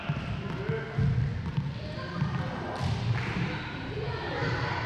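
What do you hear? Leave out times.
A small ball bouncing repeatedly off a hard sports-hall floor and being caught, while people talk in the background.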